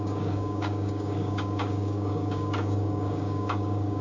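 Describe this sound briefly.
White Knight C38AW compact vented tumble dryer running with a steady motor hum as the drum turns the laundry.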